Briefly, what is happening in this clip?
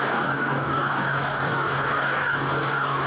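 Fire hose stream spraying water onto smouldering debris: a steady rushing hiss.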